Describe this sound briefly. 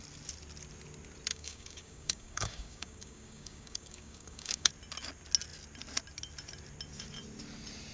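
Metal climbing gear on a harness rack, carabiners and trad protection, clinking and jangling in scattered bright clicks as the climber moves.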